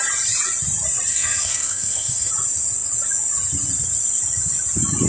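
Compressed air hissing steadily out of a leak at the steam boiler's air pilot pressure switch line, a high even hiss with a thin whistle in it. The leak is the fault that set off the boiler panel alarm. Low handling noises come and go underneath.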